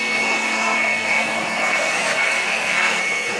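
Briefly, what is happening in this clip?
Handheld electric blower running with a steady high whine, blowing dust off sound equipment.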